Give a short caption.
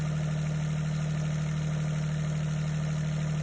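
Volvo Penta MD2020D three-cylinder marine diesel idling steadily, heard up close in its open engine compartment.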